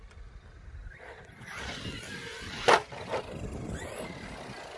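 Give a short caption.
Electric radio-controlled monster truck driving on tarmac.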